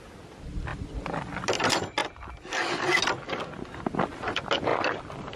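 Footsteps and trekking-pole taps on a gravel path, irregular clicks and scrapes, with knocks and rattles around a wooden field gate near the end.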